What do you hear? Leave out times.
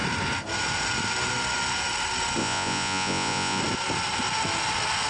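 Zipline trolley pulleys running along the steel cable: a steady mechanical whine over rushing wind noise.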